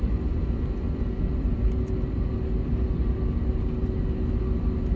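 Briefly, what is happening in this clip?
Airbus A321neo cabin noise heard from a window seat while the airliner taxis: the engines at low taxi power give a steady low rumble, with a couple of steady droning hums over it.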